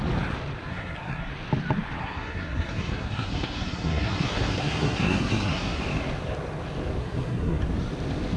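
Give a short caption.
Airflow from paraglider flight buffeting the camera microphone: a steady, loud rush, heaviest in the low end.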